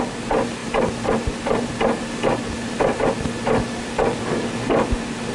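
Keys clacking as someone types on a terminal keyboard, uneven strokes two to three a second that thin out near the end, over a steady electrical hum.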